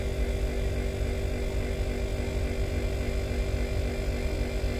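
Refrigerator compressor, salvaged from a scrap fridge, running with a steady hum as it pumps air through a hose into a homemade PVC pipe air cannon, pressurising it.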